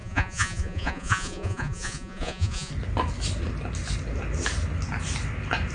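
Mixed-breed dog licking a bare foot: faint, wet tongue smacks and slurps, irregular, about two or three a second.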